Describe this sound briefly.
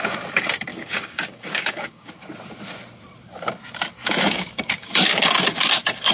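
Hard plastic clicking and rattling as a toy side-loading garbage truck's bin-lifter arm is worked by hand and plastic toy bins are handled.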